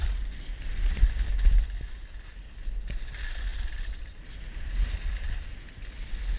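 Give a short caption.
Wind rushing and buffeting over the microphone of a skier going downhill, with the hiss and scrape of skis on packed snow swelling several times as the skier turns.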